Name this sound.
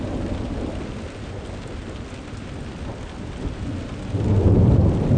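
thunder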